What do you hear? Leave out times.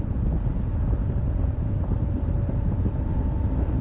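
Wind buffeting the microphone of a BMW boxer-twin motorcycle riding at steady speed, with the engine's drone under it, its pitch drifting slightly up and down.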